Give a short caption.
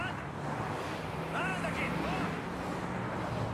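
Freeway traffic: a steady rush of cars speeding past, with short shouted calls breaking in now and then.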